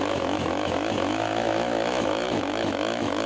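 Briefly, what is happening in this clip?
Quad (ATV) engine idling steadily.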